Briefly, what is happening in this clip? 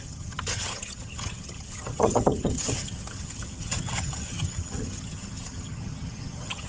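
Soft, dusty red dirt crumbling from a block in wet hands and pouring into a basin of water, with sloshing and splashing as the hands squeeze and work the mud.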